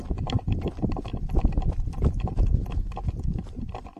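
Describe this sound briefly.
Footsteps hurrying across a dry ploughed field, heard as a fast, irregular run of thuds and scuffs, with the gun-mounted camera knocking and rubbing against the gun as it is carried.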